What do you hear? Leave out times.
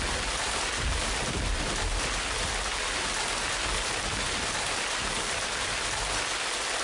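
Steady rain with an even hiss.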